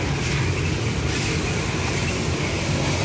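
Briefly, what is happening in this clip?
Steady low rumble of city street ambience, with road traffic in it.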